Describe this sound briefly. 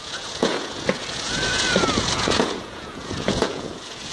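Firework shells bursting overhead.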